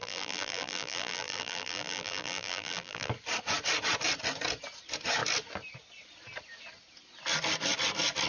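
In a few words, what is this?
hand saw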